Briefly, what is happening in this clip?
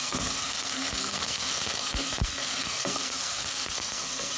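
Cubes of squash sizzling as they hit hot oil with sautéed garlic and onion in a stainless steel pot.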